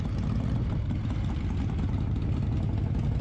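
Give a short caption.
A loud engine idling steadily.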